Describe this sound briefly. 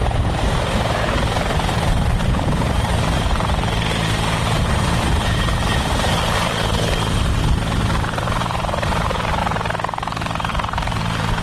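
Bell 412 twin-turbine helicopter hovering low and steady while its belly-mounted water tank is filled from a pool by suction hose.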